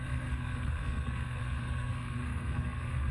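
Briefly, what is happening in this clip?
A vehicle's engine running steadily under way, loud and close, its pitch drifting slowly up and down a little without any hard revving.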